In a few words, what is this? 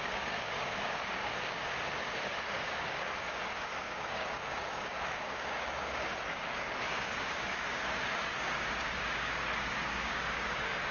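rain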